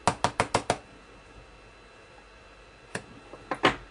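A sharp implement scraped across a smartphone's glass screen in a scratch test of a wipe-on liquid nano screen protector: five quick, sharp strokes within the first second, then two or three more near the end.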